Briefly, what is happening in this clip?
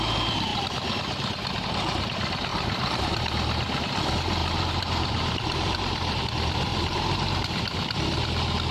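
Diesel engine of a Hino-engined wooden tug boat running steadily while it tows a heavy log. Its low drone swells and eases several times as the load and throttle change.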